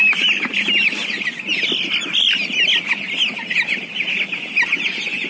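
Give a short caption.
A flock of young broiler chicks peeping continuously, many high calls overlapping into a steady chorus.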